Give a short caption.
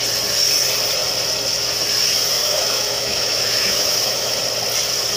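Ginger-garlic paste and onion sizzling in hot oil in a metal pot as they fry toward golden brown: a steady frying hiss with a little stirring.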